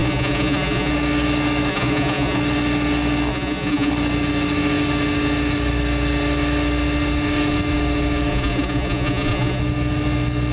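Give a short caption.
Compass 7HV electric RC helicopter in flight, its motor, drive gears and rotor running at steady speed, heard close up from a camera mounted on its frame: a steady whine of several tones over rotor and vibration noise.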